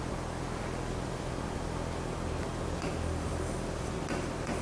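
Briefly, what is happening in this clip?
Steady low room hum.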